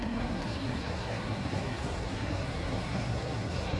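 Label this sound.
ambience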